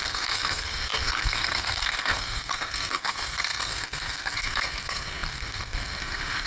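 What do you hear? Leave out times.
Snails in their shells sizzling in a pan of chili sauce, with the shells clicking and clattering as they are tipped in and stirred with a metal spoon.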